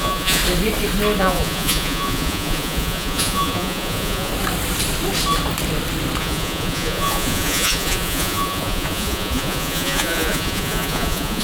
refrath, siebenmorgen, drogeriemarkt
morgens im drogeriemarkt, einkaufswagen, kundengespäche, schritte, kinderschreien, das piepen der kasse
soundmap nrw - social ambiences